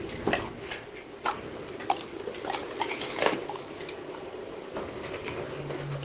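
Scattered light clicks and clinks as a pit bull moves about and eats treats off the wood floor of a wire exercise pen.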